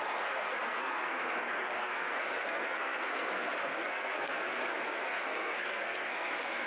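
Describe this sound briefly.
O scale model freight cars, a string of Santa Fe reefers, rolling past on metal track: a steady rolling rumble and hiss with faint, scattered clicks from wheels crossing rail joints.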